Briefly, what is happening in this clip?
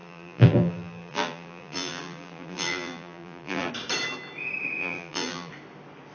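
Metal spatula stirring chunks of eggplant, potato and taro in a metal kadai, knocking and scraping against the pan at an irregular pace.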